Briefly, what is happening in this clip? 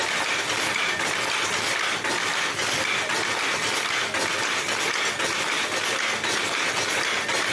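Power loom running, a loud, steady, rapid mechanical clatter that goes on without a break.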